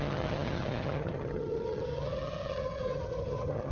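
A 5-inch FPV drone's brushless motors and propellers whine in flight, heard from the onboard camera over a steady rush of prop wash and wind. The whine dips in pitch about one and a half seconds in and climbs back near the end.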